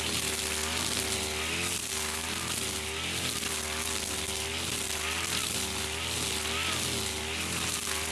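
Husqvarna 542RBS backpack brushcutter's two-stroke engine running near full throttle, its pitch dipping and recovering every second or so as the nylon trimmer line bites into thick grass, with a steady whir from the spinning line.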